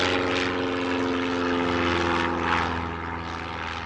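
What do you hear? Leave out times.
Propeller plane's engine droning steadily.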